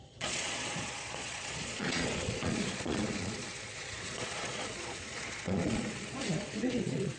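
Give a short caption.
Thin pancake (blin) batter frying in a frying pan, with faint scraping clicks of a spatula working under its edge.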